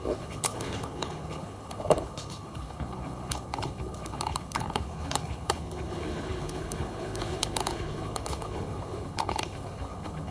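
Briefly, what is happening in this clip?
Scattered light clicks and taps over a faint steady hum.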